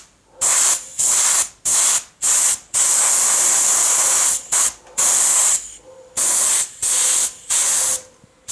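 Airbrush spraying primer onto a small model part at about 2 bar, in short bursts of hiss about half a second each, with one longer spray of nearly two seconds around the middle.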